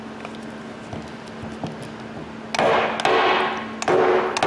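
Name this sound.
impact wrench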